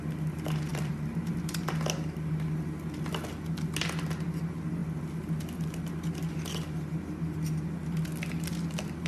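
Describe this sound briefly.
A utility-knife blade shaving and slicing bars of soap: faint, irregular scraping crackles as flakes peel off and fall, over a steady low hum.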